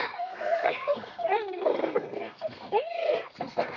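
Dogs whining and yelping in a string of high, wavering cries that rise and fall in pitch, excited at a cat they have chased up a tree.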